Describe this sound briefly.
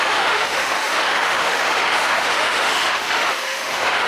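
Antonov An-124 on the ground: a steady hissing, rushing mechanical noise while its nose visor is raised, cutting in and out abruptly.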